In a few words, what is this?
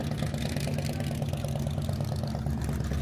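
car engine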